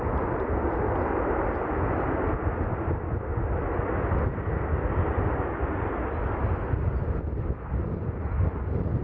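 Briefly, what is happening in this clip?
Jet aircraft engines, a loud steady rush of noise with a deep rumble underneath.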